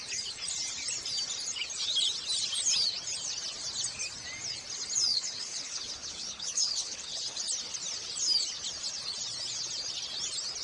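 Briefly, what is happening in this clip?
A group of white-eyes (pleci) chattering together: many high, thin chirps and short trills overlapping without pause.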